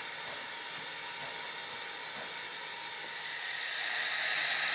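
Steam locomotive working along the track: a steady hiss of steam with faint exhaust chuffs about twice a second, the hiss growing louder near the end.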